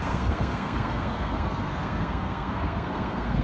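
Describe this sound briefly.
Steady city road traffic noise: a continuous rumble of motor vehicles passing on a wide road.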